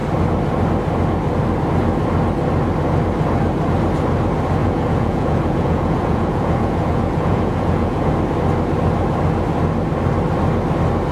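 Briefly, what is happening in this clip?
Steady low drone and rumble of a ship's engine running.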